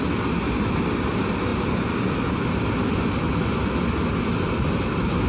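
Drying blowers of an Istobal M12+ rollover car wash blowing air steadily through the fixed roof drying nozzle, a constant even rush of air.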